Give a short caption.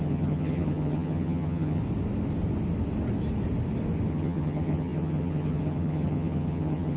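Steady loud noise of a jet airliner's engines and rushing air, heard from inside the cabin during the climb after takeoff.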